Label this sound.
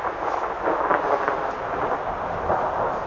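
thunder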